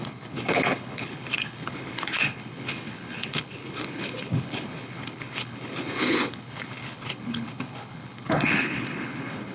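Plastic action-figure parts being handled, pried and fitted together with a hobby knife over a towel: scattered soft clicks, scrapes and rustles, with one sharp click about two and a half seconds in. The pieces have been warmed in boiled water so the joints give.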